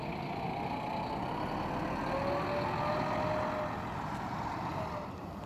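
Tour bus engine running as the bus maneuvers to park, with a faint whine that rises and then falls in pitch over a few seconds.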